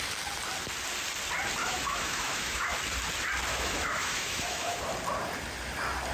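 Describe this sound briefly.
Steady rain falling on leaves and a pond, an even hiss of drops.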